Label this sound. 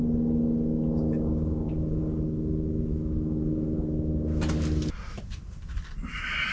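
drone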